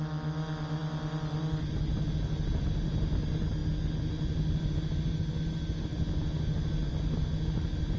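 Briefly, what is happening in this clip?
Hexacopter's six brushless motors and 11-inch propellers running in flight, a steady drone with a strong low hum, heard up close from the onboard camera.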